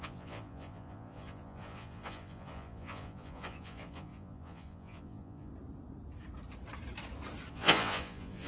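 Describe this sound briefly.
Metal stovepipe sections for a tent wood stove being slid and twisted together.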